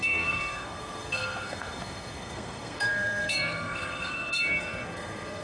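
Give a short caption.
Wind chime ringing irregularly in the storm wind: several metal tones struck at random and left to ring.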